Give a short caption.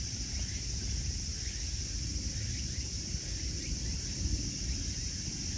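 Insects chirring in a steady, high-pitched outdoor chorus, over a low, even rumble.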